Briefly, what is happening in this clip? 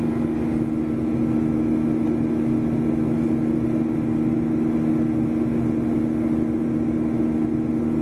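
Boeing 737 cabin noise in flight: the jet engines and airflow make a steady, loud drone with two strong low humming tones, unchanging throughout.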